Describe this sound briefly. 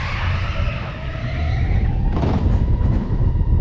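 Electric go-kart's motor whining, rising in pitch as the kart accelerates and dropping back as it slows for corners, with tyres squealing through the turns.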